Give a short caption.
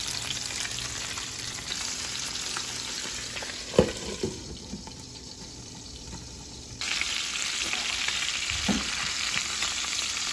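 Whole kole fish frying in butter and olive oil in a stainless steel pan.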